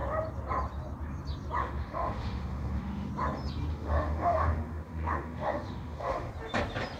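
A dog barking repeatedly, about two barks a second, over a steady low engine rumble.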